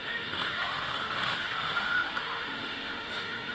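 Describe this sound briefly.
Several motorcycles ride slowly past at low revs, their engines running together, with voices from the onlookers mixed in.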